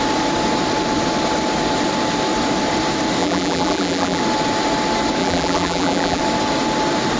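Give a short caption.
WashTec SoftCare 2 Pro car wash drying blowers running: a loud, unbroken rush of air with a constant whine, as the gantry's top dryer nozzle passes low over the car.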